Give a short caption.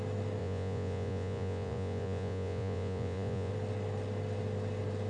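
Vending machine humming: a steady low hum with a fainter, higher steady tone above it, unchanging throughout.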